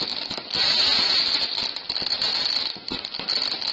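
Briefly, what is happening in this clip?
Consumer fireworks and firecrackers going off close by, a rapid uneven mix of crackling and sharp bangs.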